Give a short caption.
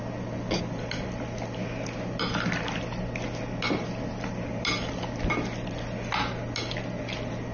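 Metal spoon clinking and scraping against a glass mixing bowl while raw chicken pieces are stirred into a spice marinade: irregular clinks.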